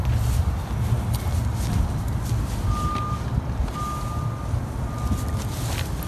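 A vehicle's reversing alarm beeping, one steady tone repeating about once a second, starting about two and a half seconds in, over a low steady rumble.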